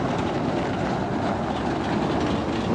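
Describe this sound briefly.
Steady street-traffic rumble mixed with wind buffeting the camcorder microphone.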